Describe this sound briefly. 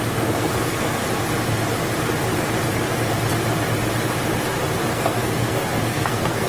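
A few light clicks of a rice paddle against an aluminium rice pot.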